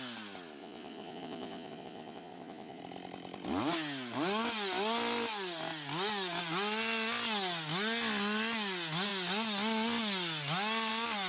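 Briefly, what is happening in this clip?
Husqvarna 560 XP two-stroke chainsaw limbing a felled tree.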